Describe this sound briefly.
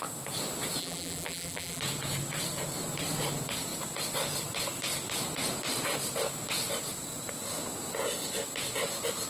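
Chalk writing on a blackboard.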